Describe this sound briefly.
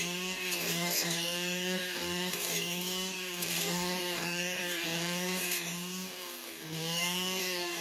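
Small two-stroke engine running near full throttle.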